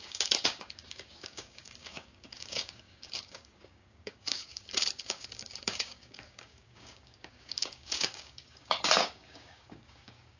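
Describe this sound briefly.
Cardboard egg-crate pieces and a clear plastic tub being handled: scattered crinkles, scrapes and sharp taps.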